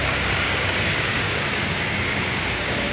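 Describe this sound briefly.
Road traffic on a wet road: cars, a truck and motorcycles driving past one after another, their engines and tyres hissing on the wet surface. The sound swells as each vehicle passes and fades between them.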